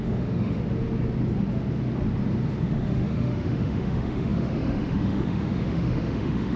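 Sightseeing boat's engine running with a steady low drone.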